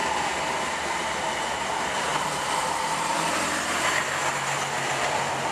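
Diesel engine of a Bristol double-decker bus running close by as the bus moves off and pulls past, a steady low engine note with road noise.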